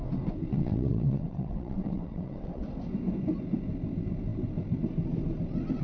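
Train rolling along the rails, heard from on board: a loud, steady rumble of wheels on track. It starts abruptly after a short silent gap at the very beginning.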